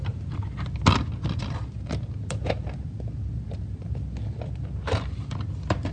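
Plastic DVD case being handled, opened and shut: a scatter of faint clicks and rustles, the loudest about a second in and again about five seconds in.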